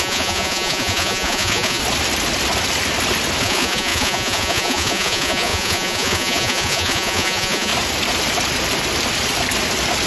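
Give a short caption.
Steady rain falling, an even hiss flecked with many small drop ticks.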